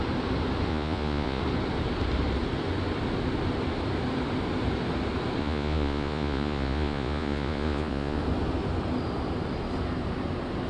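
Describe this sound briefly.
Montreal Metro rubber-tyred train running through a tunnel, heard from inside a car: a steady, even rumble and rushing noise, strongest in the low range.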